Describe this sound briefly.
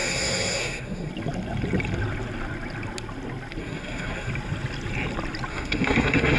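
Scuba diver breathing through a regulator underwater.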